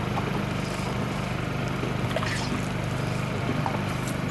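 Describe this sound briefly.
Steady low hum of an engine running aboard a small boat, with a few faint clicks from a spinning fishing reel being wound.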